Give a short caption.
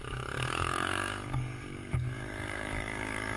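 Small Suzuki motorcycle's engine revving up and easing off over and over as it is ridden round a cone course, its pitch climbing with each burst of throttle and dropping back, with two brief lulls where it slows down.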